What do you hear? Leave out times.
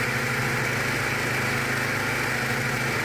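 Small single-cylinder petrol engine, 6.5 hp, running steadily and driving a horizontal paddle feed mixer through its gearbox.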